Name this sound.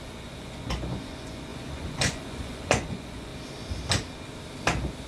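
stepper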